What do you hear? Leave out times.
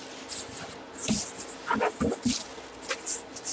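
A clear plastic bag crinkling and rustling as a bagged full-size football helmet is lifted out of its cardboard box.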